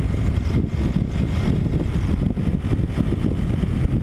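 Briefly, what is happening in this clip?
Road and wind noise from a car driving at highway speed, a heavy rough rumble.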